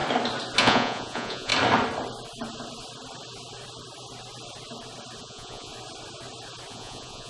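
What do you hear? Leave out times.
Sewer inspection camera's push cable being fed down a drain line in three bursts of rapid knocking and rattling.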